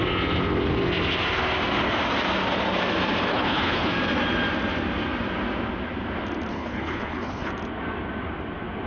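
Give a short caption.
Airbus A380's four jet engines at takeoff thrust as the airliner lifts off and climbs away, loudest at lift-off and fading steadily as it recedes.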